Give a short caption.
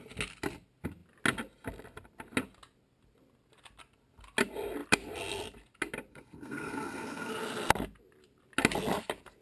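Small wind-up toy Hummer trucks handled on a wooden tabletop: a busy run of plastic clacks and knocks as they are set down and bump together, with stretches of their little wheels rolling and rattling across the wood.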